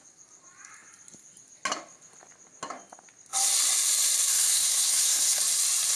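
Chopped onions tipped into hot oil in a pressure cooker: a couple of sharp knocks, then about three and a half seconds in a sudden loud, steady sizzle as the onions start frying.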